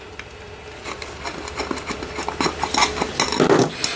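Light clicking and clinking of small screws and a screwdriver against the plastic housing of a total station during disassembly. It grows busier after about a second and is loudest about three and a half seconds in.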